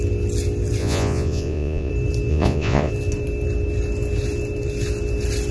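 Steady low electrical hum with a faint high whine, broken by a sharp click about two and a half seconds in and a softer click a moment later.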